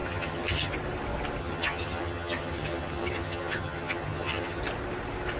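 Close-up eating sounds of a person taking in and chewing bibim-myeon noodles: soft, irregular wet clicks and smacks from the mouth, about one or two a second.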